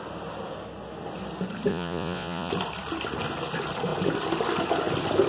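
Water gushing out of a white PVC sewer check valve into a drain inspection box, the valve letting the flow through. The rush starts up about two seconds in and grows steadily louder.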